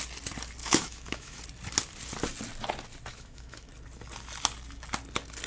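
Plastic packaging crinkling and rustling as it is handled, in scattered small crackles and clicks over a faint steady low hum.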